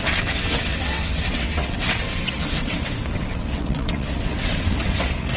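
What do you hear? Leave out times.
Paper sandwich wrappers crinkling and the small sounds of eating fried chicken sandwiches, over a steady low hum inside a car.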